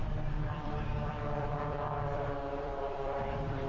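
Droning of a performing airshow aircraft's engine: one steady pitched tone with even overtones, a little stronger about two seconds in. Wind rumbles on the microphone underneath.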